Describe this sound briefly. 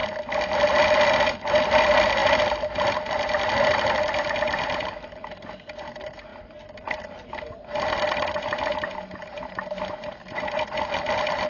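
Gammill longarm quilting machine running and stitching, with a steady hum.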